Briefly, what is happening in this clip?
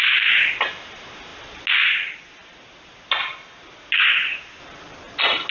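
Snooker cue and balls striking: a series of sharp clicks, about eight in all, several with a short ringing tail.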